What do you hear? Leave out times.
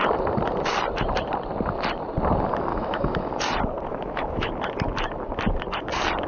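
Heavy rain falling steadily.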